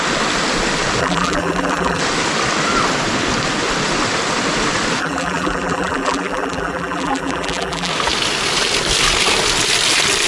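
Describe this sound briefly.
Flowing water running steadily.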